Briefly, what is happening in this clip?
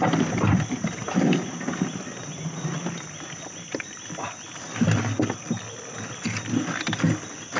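A wire-mesh prawn trap being handled and emptied against a small boat's hull: scattered knocks and net rustling.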